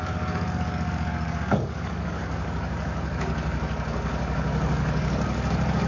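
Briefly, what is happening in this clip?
Wood-Mizer sawmill and edger engines running steadily.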